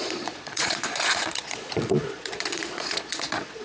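Foil wrapper of an Upper Deck hockey card pack crinkling and tearing as it is opened by hand, in several short bursts.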